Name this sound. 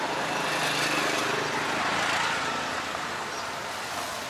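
tuk-tuk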